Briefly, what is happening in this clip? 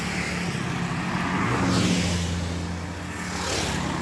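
Road vehicles passing by one after another, each one's engine hum and tyre noise swelling and fading.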